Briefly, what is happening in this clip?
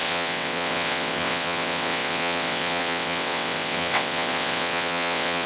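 Whitewater of a river surf wave rushing steadily, a constant hiss of churning foam.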